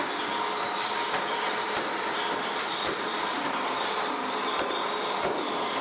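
Equine walking treadmill running steadily: an even mechanical rush from the motor and moving belt, with a faint high whine.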